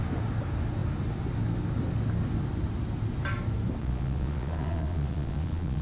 Au bord de la RD 991 près du lac du Bourget côté falaise, avec la chaleur les cigales sont très actives, passage de véhicules sur la route toute neuve .